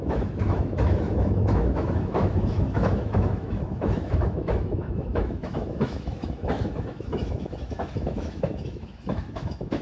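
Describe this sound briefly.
Passenger train coach running at speed, heard from an open window: a steady rumble of wheels on the rails with a rapid clatter of rail-joint clicks.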